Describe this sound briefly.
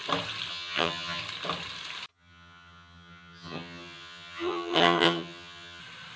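Chopped onions frying in hot oil in a pot, sizzling steadily while a wooden spoon stirs them and knocks against the pot.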